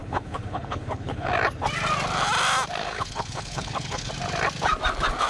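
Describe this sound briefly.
Rooster clucks and crows cut into a rhythmic pattern in a film trailer's soundtrack.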